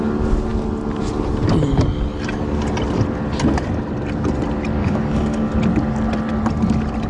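A boat motor running steadily and loudly, cutting off abruptly just before the end.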